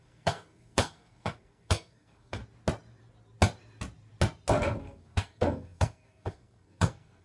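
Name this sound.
basketball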